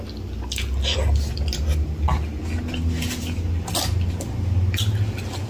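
Close-up chewing of a mouthful of wet burrito: soft, wet mouth sounds with a handful of sharp smacks and clicks scattered through.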